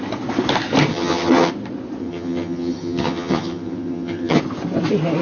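Handling noises from a plastic foldable reacher and its cardboard-and-plastic packaging on a table: a few sharp clicks and knocks, spread out, with light rustling between them.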